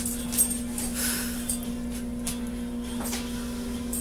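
Room tone in a pause: a steady low hum with faint hiss, and a few faint soft clicks and rustles.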